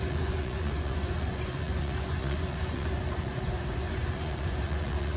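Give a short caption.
Wet/dry shop vacuum running with a steady motor whine, sucking standing condensate water out of a rusted, corroded rooftop-unit drain pan.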